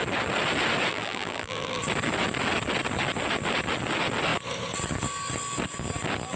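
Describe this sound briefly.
A hand saw's teeth being sharpened with a file.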